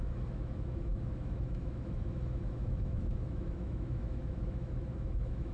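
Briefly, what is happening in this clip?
Car driving at road speed, heard from inside the cabin: a steady rumble of engine and tyres on the road with a constant hum, and a few faint ticks.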